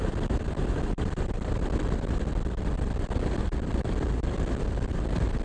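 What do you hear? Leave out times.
Kawasaki KLR 650's single-cylinder four-stroke engine running steadily at cruising speed, with wind noise over the microphone.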